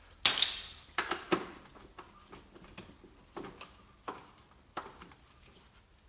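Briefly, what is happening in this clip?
Scattered clinks and knocks of hand tools, sockets and bolts against metal.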